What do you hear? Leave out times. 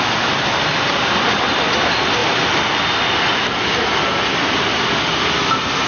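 Steady, even roar of city street traffic, with no single vehicle standing out.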